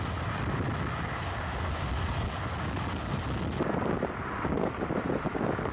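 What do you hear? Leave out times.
Subaru car driving at speed, heard from inside the car.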